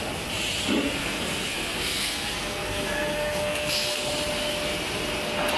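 Steady hissing machine noise of a chest-freezer U-shell sheet-metal forming line running, with a short knock about a second in and a faint thin whine through the second half.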